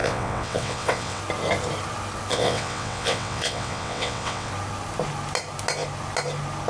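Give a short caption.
A spatula scraping and knocking against a non-stick wok as food stir-fries in oil with a light sizzle, over a steady low hum.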